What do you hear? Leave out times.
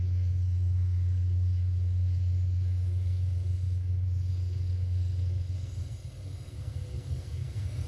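Amtrak GE Dash 8-32BWH diesel locomotive running under way, heard from just behind it.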